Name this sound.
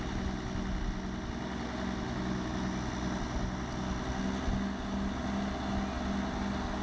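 tractor engine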